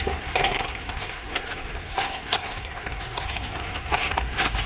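Newspaper rustling and crinkling in uneven crackles as it is folded by hand around a mug to wrap it.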